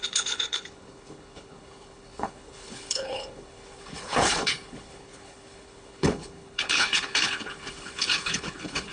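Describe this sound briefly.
Metal parts of a microscope table stand clinking, knocking and scraping as it is assembled: the steel pillar and heavy base plate handled and fitted together.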